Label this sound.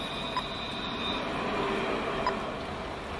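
tram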